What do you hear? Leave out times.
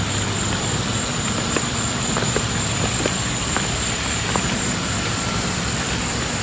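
Steady outdoor night-time ambience: a continuous hiss with a constant high-pitched whine over it and a few faint ticks.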